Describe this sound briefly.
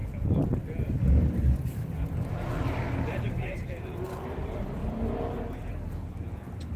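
Car-meet ambience: background voices over a steady low rumble.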